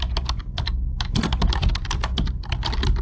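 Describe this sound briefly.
Keyboard typing.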